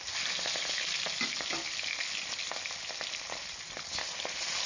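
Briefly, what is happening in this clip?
Fish pieces shallow-frying in oil in an aluminium wok: a steady sizzle with fine crackling pops, the pieces being moved and turned with a metal spoon.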